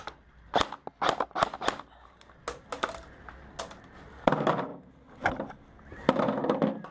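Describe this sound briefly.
Airsoft rifle fire: irregular sharp cracks, single shots and quick strings of several, from rifles shooting out of a cinderblock room.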